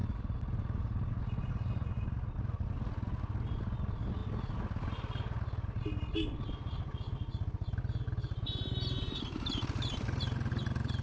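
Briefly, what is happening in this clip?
A motor vehicle's engine running steadily under a deep, constant rumble.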